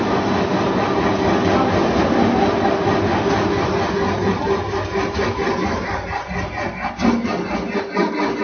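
Maize dehusking and shelling machine switched on and running empty: a steady mechanical drone with rattling, more uneven clatter near the end.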